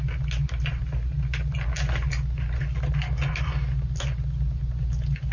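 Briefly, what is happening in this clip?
Doritos tortilla chips crunching as they are chewed, with crinkles of the foil snack bag, in many short irregular cracks over a steady low hum.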